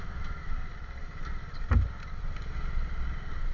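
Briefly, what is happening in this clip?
Small motorcycle engine running steadily while riding over cobblestones.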